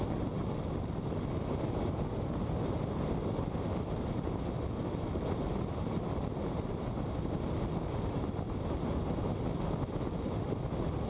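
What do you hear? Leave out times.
Steady wind rush over a car's exterior-mounted camera at high track speed, blended with the car's road roar into one loud, even rumble.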